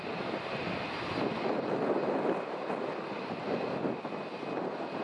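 Boeing 787-8's Rolls-Royce Trent 1000 turbofans running at high thrust on the takeoff roll, a loud steady roar with a faint high whine above it, heard from behind the aircraft.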